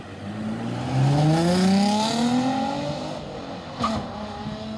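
Nissan 350Z's 3.5-litre V6 revving up as the car accelerates away, its pitch climbing steadily for about two seconds and then easing off as it pulls away. A single sharp pop about four seconds in.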